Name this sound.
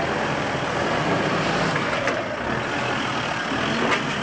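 forklift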